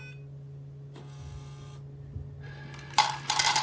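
Automatic pet feeder: a short beep, then its motor hums and dry food rattles out into the bowl in loud bursts from about three seconds in.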